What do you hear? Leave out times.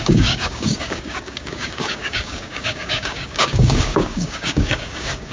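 A dog panting and breathing in short, irregular puffs.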